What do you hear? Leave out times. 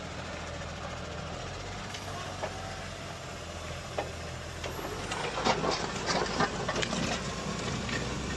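Deutz-Fahr 6165 TTV tractor's six-cylinder diesel engine running steadily under load while pulling a Lemken Juwel 7 reversible plough, with a faint whine that glides up and down in pitch.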